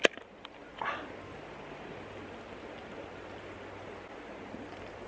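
Steady rush of stream water while a man drinks a can of beer in one go, with a couple of sharp clicks at the start and a short breath about half a second in; no distinct gulps stand out over the water.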